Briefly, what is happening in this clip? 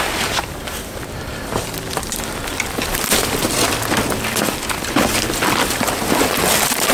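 Footsteps crunching through dry fallen leaves, with brittle twigs and brush crackling and snapping as someone pushes through a thicket.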